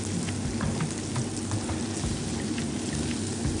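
Onions frying in oil in a pan: a steady sizzle with small crackles throughout.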